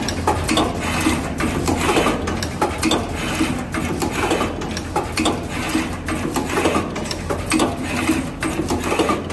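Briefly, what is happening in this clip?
Automatic power-plug assembly line running: a steady low hum under rapid mechanical clicking and clattering from its conveyor fixtures and stations.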